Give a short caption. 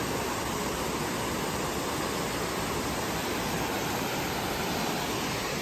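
Fast-flowing river water running over shallow rapids, with a waterfall pouring into it.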